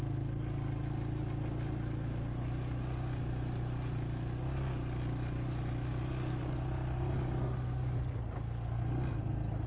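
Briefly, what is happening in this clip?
Dirt bike engine running at a fairly steady speed while riding, its pitch shifting only a little up and down.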